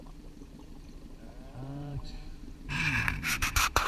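A hooked fish thrashing and splashing at the surface beside the boat for about a second, starting about three seconds in, over the steady low hum of the boat's motor.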